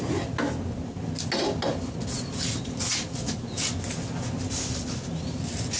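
Metal clanks and clinks of car front-suspension parts and hand tools being handled and set down on a concrete floor: a handful of short, sharp knocks, two of them close together about a second in, over a steady low hum.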